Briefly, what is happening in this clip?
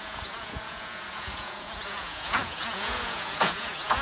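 DJI Mavic Pro quadcopter hovering close overhead, its propellers buzzing over wind and sea noise.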